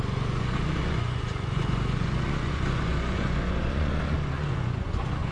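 Small motorbike engine running steadily while riding along at road speed, heard from on the bike with wind and road noise over it.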